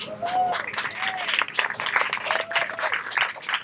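Audience applauding, with many hands clapping in an irregular patter.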